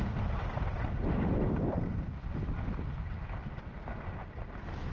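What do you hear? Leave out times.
Wind buffeting a skier's camera microphone while skiing downhill, with the skis hissing and scraping over packed snow in repeated surges as turns are carved.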